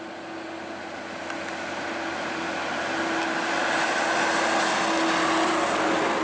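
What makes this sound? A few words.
truck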